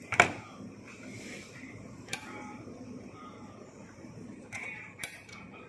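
Plastic rubber-band bracelet loom being handled and pressed on a table: three sharp clicks, the loudest about half a second in.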